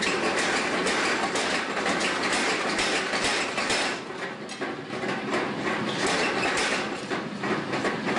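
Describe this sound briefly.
Hand hammer striking a hot chisel that cuts crosshatch serrations into the hot steel jaws of blacksmith's tongs.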